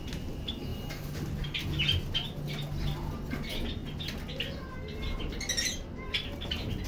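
Lovebirds chirping in short scattered calls, with a denser burst of higher chirps about five and a half seconds in.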